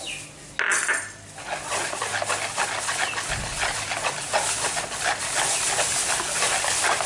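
Metal wire whisk beating eggs and melted margarine into a runny batter in a plastic bowl: a sharp knock about half a second in, then fast, continuous clicking and scraping of the wires against the bowl with the sloshing of the batter.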